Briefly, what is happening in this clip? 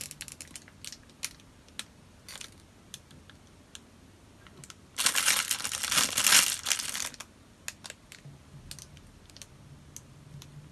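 Plastic wrapping crinkling and rustling in repeated bursts, with scattered light clicks between them; a louder burst of crinkling comes late on.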